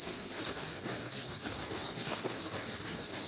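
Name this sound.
insect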